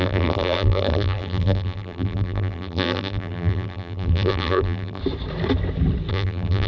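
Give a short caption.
Wind buffeting an action camera's microphone in a steady low rumble, with water splashing and slapping against a Laser sailing dinghy's hull in irregular sharp hits as it sails through chop.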